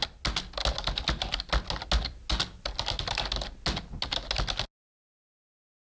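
Keyboard typing: rapid, irregular clicks of keys being struck, stopping abruptly about four and a half seconds in.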